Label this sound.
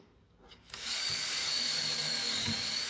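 drill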